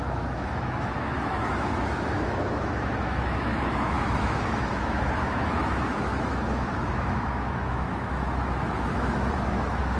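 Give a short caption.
Road traffic on a busy city boulevard.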